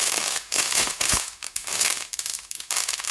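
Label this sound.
plastic wrap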